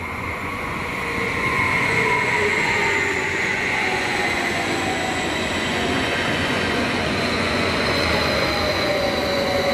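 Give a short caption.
BLS MUTZ (RABe 515) double-deck electric multiple unit running through the station: a rising rush of wheel and rolling noise that holds as it goes past.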